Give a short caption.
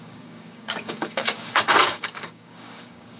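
Metal hand tool clinking and scraping against a bare engine block.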